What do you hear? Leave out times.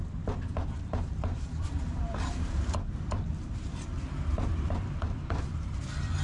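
Meat cleaver chopping cooked pork and duck on a round wooden chopping block.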